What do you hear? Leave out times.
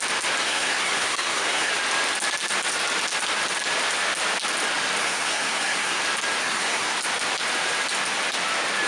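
Heavy rain falling steadily, with many sharp ticks of drops hitting nearby surfaces.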